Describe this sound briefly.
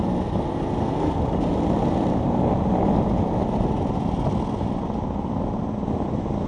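Enduro motorcycle engine running hard, its pitch climbing and dropping again and again as the throttle opens and closes.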